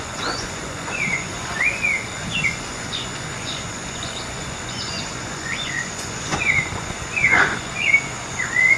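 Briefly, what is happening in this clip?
Wild birds chirping.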